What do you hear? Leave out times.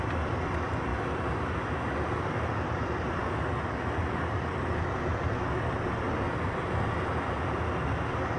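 Vehicle running slowly along a snow-covered dirt road, heard from inside the cab: steady engine hum and tyre noise.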